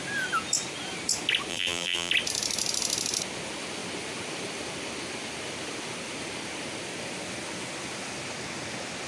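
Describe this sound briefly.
Birds chirping, with short high calls, clicks and several rapid trills over a steady hiss.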